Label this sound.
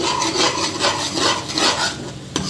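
ladle stirring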